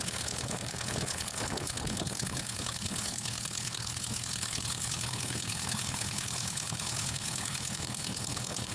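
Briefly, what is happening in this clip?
An engine running steadily, with an even low hum under a loud hiss.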